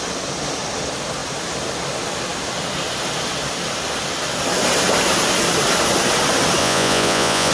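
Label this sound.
waterfall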